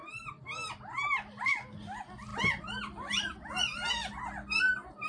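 A litter of one-week-old puppies squeaking and whining as they jostle to nurse: many short, high, rising-and-falling squeaks overlapping, several a second.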